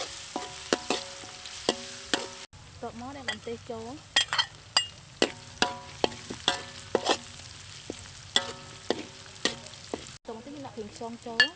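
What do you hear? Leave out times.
Metal spatula scraping and clinking against a steel wok while chopped garlic and chillies fry in hot oil; each strike leaves the wok ringing briefly.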